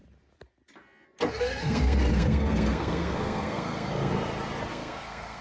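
Honda EU7000iS inverter generator's engine starting on its electric starter, triggered remotely by an automatic generator start. It fires suddenly about a second in, is loudest for the next second, then settles into a steady run.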